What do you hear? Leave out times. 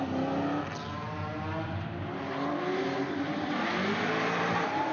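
LS3 V8 in a Nissan Silvia S14 revving hard while drifting, its pitch climbing and dropping back again and again as the throttle is worked, over the squeal of spinning tyres.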